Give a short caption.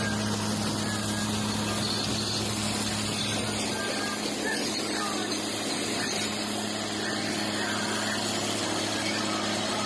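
John Deere 4440's turbocharged six-cylinder diesel working hard at steady revs, pulling the weight sled slowly down a tractor-pull track.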